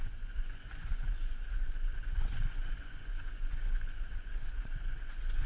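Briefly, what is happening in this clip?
Mountain bike riding fast down a dirt singletrack: steady wind rush on the microphone over the rattle and rumble of tyres and frame on rough ground.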